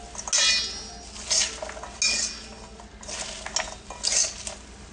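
Two metal forks tossing chopped salad in a stainless steel mixing bowl, scraping and clinking against the bowl. A sharp ringing clink comes about half a second in and another just after two seconds, with softer scraping between.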